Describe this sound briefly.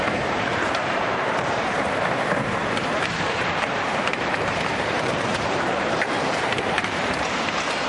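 A steady, loud din of noise with small clicks and knocks scattered through it, as a skateboard rides back and forth on a wooden mini ramp.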